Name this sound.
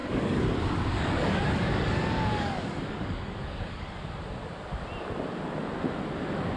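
ocean waves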